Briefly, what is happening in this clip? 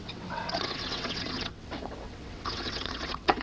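Handling sounds at a breakfast table: two spells of rustling.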